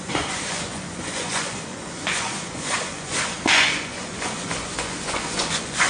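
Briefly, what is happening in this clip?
Nike Air Force 1 sneakers stomping and treading on a plush stuffed toy dinosaur on a wooden floor: a scatter of irregular soft thuds and scuffs.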